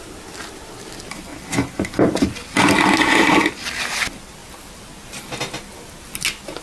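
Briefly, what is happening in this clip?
Hands taking apart a rusty old metal flip calendar: scattered metal clicks and knocks, two short scraping bursts, and a screwdriver turning in a rusted screw with a run of faint ticks.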